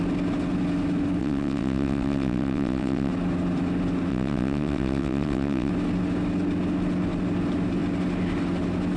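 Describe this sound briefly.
Car engine and tyre noise heard from inside the cabin while cruising at steady speed, a constant low hum.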